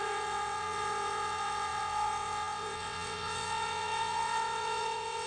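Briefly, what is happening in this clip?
Handheld trimmer router cutting along a straightedge into an aluminium panel.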